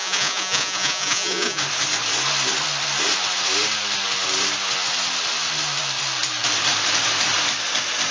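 1996 Polaris Sportsman 400 two-stroke engine running after a top-end rebuild, its throttle blipped about two and a half seconds in so the pitch rises, then slowly falls back to idle.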